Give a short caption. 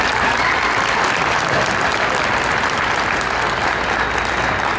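Small audience clapping in an ice arena, individual claps audible, the applause fading away gradually.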